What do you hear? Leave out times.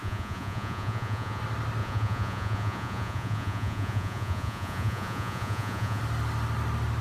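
Mercedes-Benz Citaro C2 city bus heard from inside the passenger saloon while it cruises: a steady low engine and drivetrain drone under road and tyre noise from the wet road, with a few brief hissing swells.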